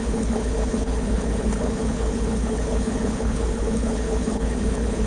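Wood-fired gasifier boiler running: a steady mechanical hum over a low rumble, with a few faint crackles from the wood burning in the firebox.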